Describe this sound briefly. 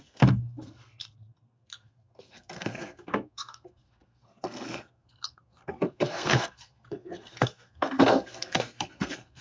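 Cardboard shipping box being opened and unpacked by hand.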